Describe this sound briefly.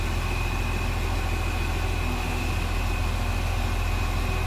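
Case IH 1660 combine's diesel engine running steadily, heard from inside the cab, with a steady high whine over the engine hum while the combine is backed off its unhooked corn head.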